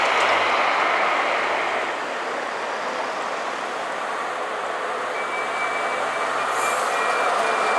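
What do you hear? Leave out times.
Diesel engines of vintage Bristol VR double-decker buses running and passing close by, a steady rumble with street traffic noise.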